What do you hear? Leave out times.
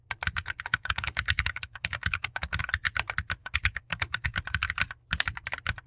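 Fast, steady typing on a handwired 36-key mechanical keyboard with stock, unlubed Akko Sponge tactile switches in a solid 3D-printed case.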